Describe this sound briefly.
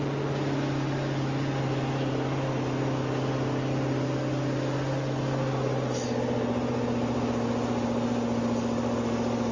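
Nissan V8 engine of an overloaded 6x6 logging truck running steadily under load.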